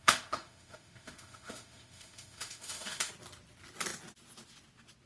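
Plastic shrink wrap being picked at and peeled off a machine's casing: scattered crinkles and clicks, the loudest a sharp click about a third of a second in.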